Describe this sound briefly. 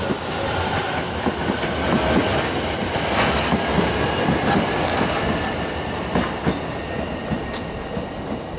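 A 15-car JR East Tokaido Line local train, E233 series cars in front and E231 series at the rear, running into the station close by: wheels clattering over rail joints and points.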